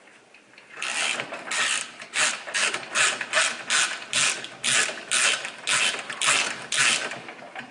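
Socket ratchet clicking in quick back-and-forth strokes, roughly three a second, as the cylinder head bolts are run down by hand. It starts about a second in and stops a little before the end.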